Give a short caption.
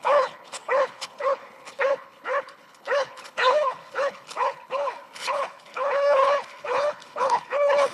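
Hunting hounds baying on a scent trail.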